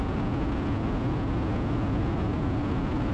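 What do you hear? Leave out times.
Steady wind and road noise from a Harley-Davidson Road King cruising at highway speed, with the V-twin engine's drone underneath. It holds even throughout, with no shifts or revs.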